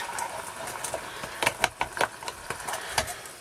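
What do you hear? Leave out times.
Aluminium Trangia pots clinking and knocking as they are handled, a dozen or so sharp taps, over a steady sizzling hiss from the hot stove.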